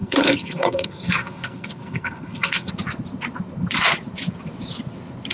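A few short, scattered rustles and scuffs in a quiet room, the loudest about half a second in.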